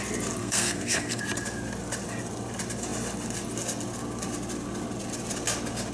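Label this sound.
hedgehog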